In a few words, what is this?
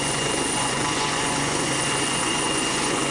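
helicopter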